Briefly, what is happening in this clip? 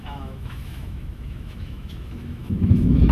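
Soft, scattered voices in a meeting room.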